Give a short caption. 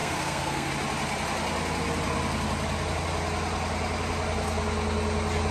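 A 2012 Dodge Durango's 5.7 L HEMI V8 idling steadily, first at the open engine bay and later at the tailpipe.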